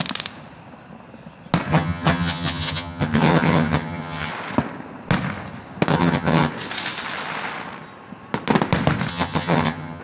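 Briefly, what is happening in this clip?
Aerial fireworks shells bursting: a long string of sharp bangs, several close together at times, with hissing and crackling between them.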